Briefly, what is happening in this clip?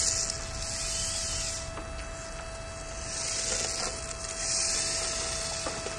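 HSP 94123 1/10 brushless RC drift car running on asphalt, its tyres hissing as it slides.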